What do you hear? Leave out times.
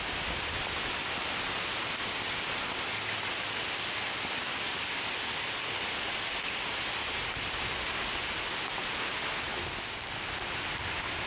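Steady rushing hiss of rain and of Crabtree Creek's floodwater, the creek running far over its banks, with a few light ticks.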